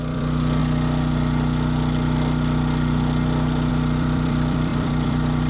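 A small engine running steadily at idle, an even low hum that does not change in pitch. It fades in during the first half second.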